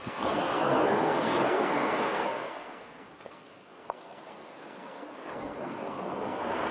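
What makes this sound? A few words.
ocean waves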